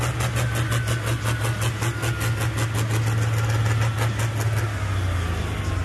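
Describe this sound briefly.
Pulling tractor's engine idling with a steady deep drone.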